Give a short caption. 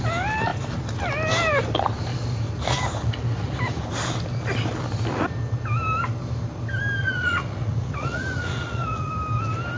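Boxer dog in labour whining.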